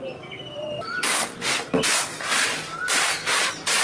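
Birds chirping faintly. From about a second in, rice grains are tossed on a woven bamboo winnowing tray, making a rhythmic rattling swish two to three times a second.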